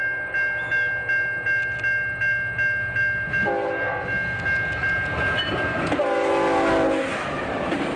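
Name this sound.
train horn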